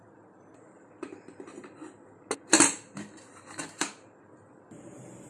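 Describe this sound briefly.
Kitchen utensils knocking and clinking a handful of times.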